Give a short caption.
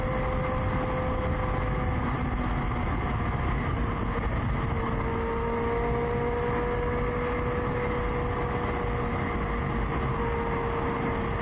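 Motorcycle engine running at highway speed under heavy wind rush on the microphone, its pitch drifting slowly up and down with the throttle.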